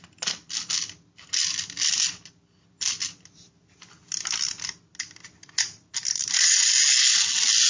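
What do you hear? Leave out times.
Clockwork spring mechanism of a plastic wind-up toy car.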